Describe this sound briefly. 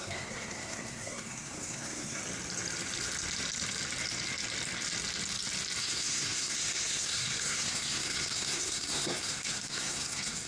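Konda kavum batter sizzling and crackling as it deep-fries in a small pan of hot oil.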